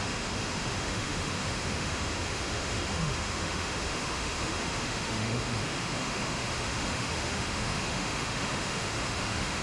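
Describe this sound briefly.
Steady rushing of a waterfall and fast river water, an even wash of noise that does not let up.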